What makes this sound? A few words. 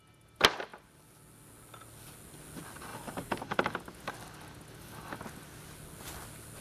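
circular saw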